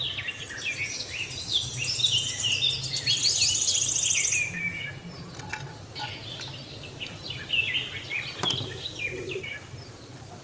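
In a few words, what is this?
bird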